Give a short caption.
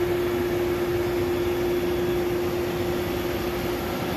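MultiCam CNC router running, with its spindle and dust-collection hose.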